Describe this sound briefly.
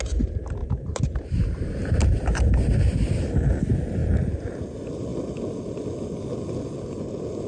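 Metal clinks and scrapes of utensils on camping cookware over a low wind rumble on the microphone.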